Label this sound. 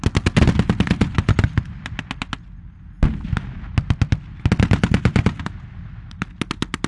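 machine gun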